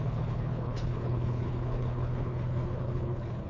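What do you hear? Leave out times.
Peterbilt semi truck's diesel engine pulling steadily, heard from inside the cab while the truck is under way.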